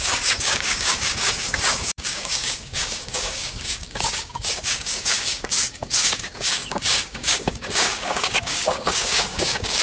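A broom and a scraping tool sweeping dead leaves and dirt across concrete: repeated brisk scratchy strokes, a couple a second, with a momentary break about two seconds in.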